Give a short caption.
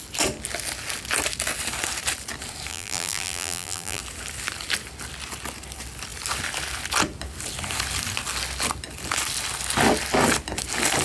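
Close-up slime mixing in a glass bowl: a few sharp clicks and taps with short crinkly rustles.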